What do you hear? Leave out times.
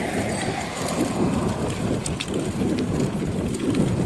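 Wind rumbling steadily on the microphone of a phone riding on a moving bicycle.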